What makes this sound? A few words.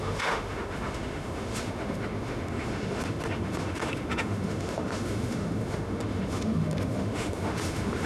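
dog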